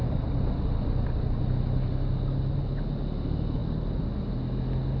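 An engine running steadily, a low rumble with a steady low hum under it.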